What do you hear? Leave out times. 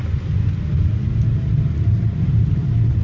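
Cabin noise of a Boeing 787-8 Dreamliner on its takeoff roll, heard inside the cabin: a deep, steady rumble of engines and runway.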